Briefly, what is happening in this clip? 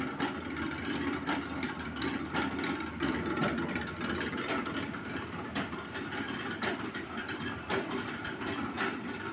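Buffet plate sheet making machine running: a steady mechanical clatter of its belt and pulley drive and rollers.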